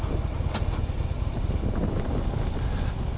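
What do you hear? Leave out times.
Harley-Davidson touring motorcycle's V-twin engine running as the bike rolls at town speed.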